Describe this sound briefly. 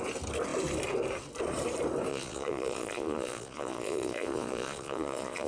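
Cow being milked by hand into a steel bucket: a rapid, steady run of milk squirts hitting the milk already in the pail.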